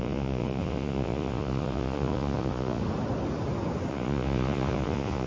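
Surf washing onto a beach: a steady rushing noise with slight swells.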